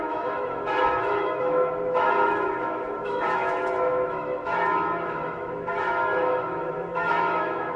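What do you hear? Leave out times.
Church bells of Notre-Dame-de-la-Croix in Paris pealing for Sunday mass.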